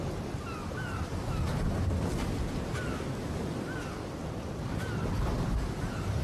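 Ocean surf breaking and washing up a beach, a steady rush that swells twice. Faint short chirps repeat about once a second over it.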